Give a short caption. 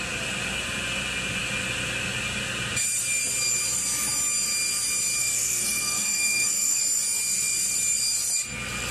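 A 1959 resaw running, ripping a cedar board into narrower boards, with a steady high whine.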